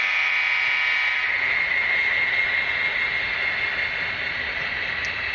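Model train running past on the layout track: a steady whir of the locomotive motor and the cars' wheels on the rails, with a high hiss.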